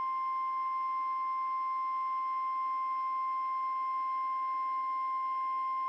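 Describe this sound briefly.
Emergency Alert System attention tone.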